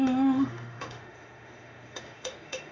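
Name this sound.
spoon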